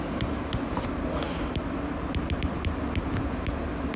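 Stylus tapping and sliding on a tablet's glass screen during handwriting: a scatter of short, sharp ticks, most of them bunched in the second half.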